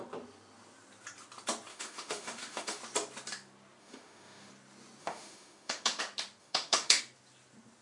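Hands patting and slapping freshly shaved skin, applying post-shave: two quick runs of sharp pats, the second near the end and the loudest.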